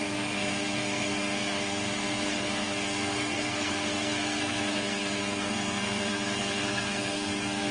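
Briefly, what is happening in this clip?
Motor of an electric pasta-rolling machine running steadily with a hum as sheets of dough are fed through.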